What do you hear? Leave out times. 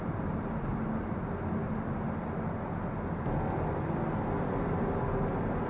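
Steady in-cabin driving noise of a BMW X1 (F48) on the move: engine hum and tyre and road noise heard from inside the car.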